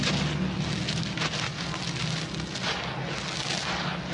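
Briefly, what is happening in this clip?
Hands crumbling and rubbing dry, dusty sand-cement chunks and powder in a metal bowl: a crunchy, gritty crackle of many small ticks as the grains break and slide.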